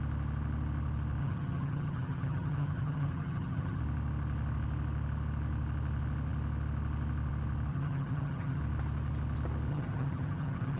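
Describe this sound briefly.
Treefarmer skidder engine running steadily at an even, unchanging speed, loud and close, with a strong low hum and no revving.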